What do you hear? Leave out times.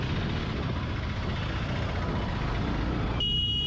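Riding a motorcycle through dense city traffic: a steady rumble of engine, wind and traffic.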